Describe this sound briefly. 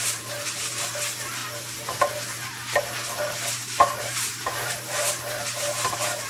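Wooden spoon stirring and scraping brown sugar in a hot ceramic-coated frying pan, with irregular clicks of the spoon against the pan, as the sugar bubbles and sizzles while it caramelizes into browning.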